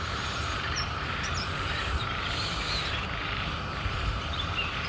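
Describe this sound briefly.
Chorus of swamp frogs calling: a steady trilling hum under repeated croaking calls.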